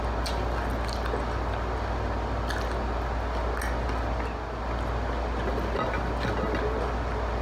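A person chewing and biting fried food with her mouth close to the microphone: a few short crisp clicks and crunches over a steady hiss, the sharpest one nearly six seconds in.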